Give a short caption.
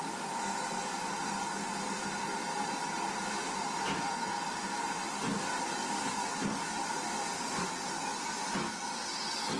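Steam hissing steadily and loudly from GWR 4575-class 'Small Prairie' 2-6-2T tank locomotive no. 5526, heard close up on the engine.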